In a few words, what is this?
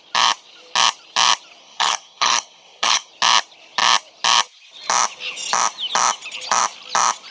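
corn crake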